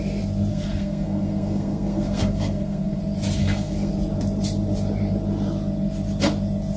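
Small knife cutting through a baked fekkas log with a set chocolate coating: faint, scattered crunches, then one sharp click a little before the end. A steady low hum runs underneath.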